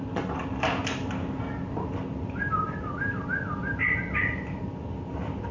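A few knocks on the bars of a wooden bird cage, then a sooty-headed bulbul giving a string of short, repeated calls for about two seconds, a little higher near the end, as it is caught by hand inside the cage.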